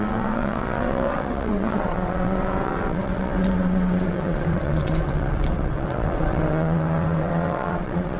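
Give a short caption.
Peugeot 106 S16 Group N rally car's 1.6-litre four-cylinder engine heard from inside the cabin.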